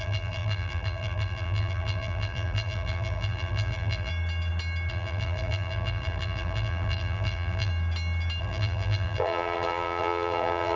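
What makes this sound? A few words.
train horn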